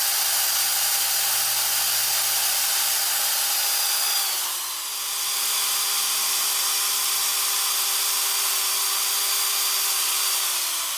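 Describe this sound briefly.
Electric hand drill running with a steady whine as its bit bores through the metal ferrule of a pressure-cooker handle.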